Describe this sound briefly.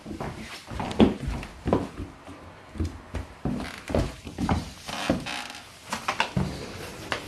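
Irregular soft knocks and shuffles of footsteps on a wooden floor, mixed with handling noise.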